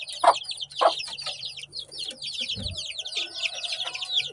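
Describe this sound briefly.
A brood of ISA Brown and white layer chicks peeping constantly, many short high falling cheeps overlapping. An adult Golden Polish chicken gives short clucks now and then, and there are a few low thumps.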